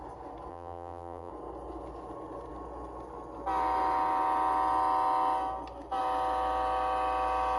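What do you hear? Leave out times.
Onboard sound of an HO scale Athearn Genesis G2 GE C44-9W model diesel locomotive: the diesel engine sound runs steadily.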